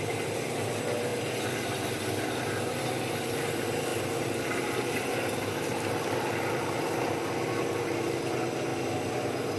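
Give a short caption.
Model WT-65/90/65X1850 three-layer cast stretch film extrusion line running in production: a steady mechanical din of motors and rollers with a faint steady hum, while film winds onto the rolls.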